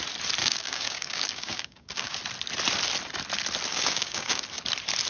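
Thin packaging wrap crinkling and rustling as a wrapped package is handled and pulled out of a cardboard box, with a brief pause about two seconds in.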